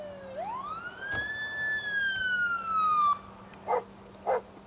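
Police car siren sounding one wail: a short dip, a steep climb, then a slow slide down before it cuts off about three seconds in.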